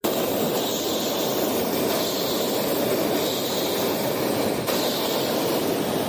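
Hot air balloon's propane burner firing in one long continuous burn: a loud, steady rushing noise that starts abruptly and holds for about six seconds.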